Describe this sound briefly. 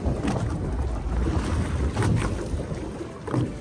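Wind on the microphone and a low rumble aboard a small fishing boat at sea, with irregular knocks and taps.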